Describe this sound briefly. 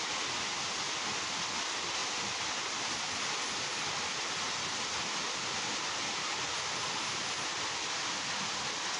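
Steady, even hiss of background noise with no distinct sound events.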